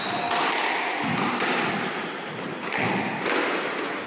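A squash ball being struck and hitting the court walls: about five sharp knocks with a hall-like echo. Shoes squeak on the wooden court floor near the start and again near the end.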